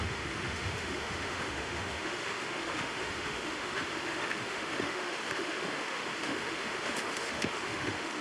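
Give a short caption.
Small mountain stream running over rocks close by, a steady, even rush of water.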